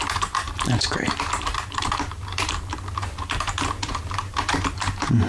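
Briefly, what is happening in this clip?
Typing on a computer keyboard: a steady stream of quick key clicks.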